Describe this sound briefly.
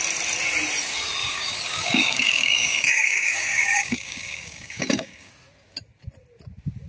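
Angle grinder running and cutting a thin sheet, louder where the disc bites.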